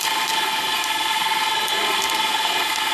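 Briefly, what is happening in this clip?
A handful of sharp, scattered clicks and taps from plastic motorcycle parts being handled and fitted as the passenger seat and rear rack are put back on, over a steady hum of several constant tones.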